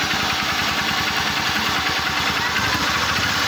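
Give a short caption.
Honda TMX Supremo's single-cylinder four-stroke engine being kick-started: a few knocks from the kick lever.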